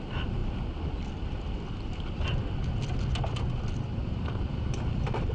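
Steady rush of turbulent spillway water with wind on the microphone, broken by a few sharp metallic clicks of fishing pliers and a lip gripper as a hook is worked out of a small fish.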